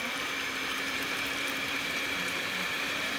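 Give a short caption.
Electric hand mixer on its stand running steadily at speed, its two beaters whisking a thin liquid mix of eggs, milk, oil and sugar: a steady motor hum with a high whine over it.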